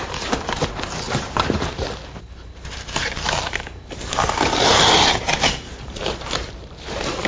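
Sheet of Reflectix foil-faced bubble insulation crinkling as it is handled and pressed into place against a garage door, in uneven bursts with a few sharp crackles, loudest about four and a half seconds in.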